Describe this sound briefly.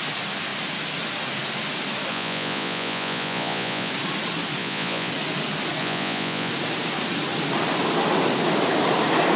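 Water gushing from a broken pipe, cascading steadily onto the subway platform edge and tracks.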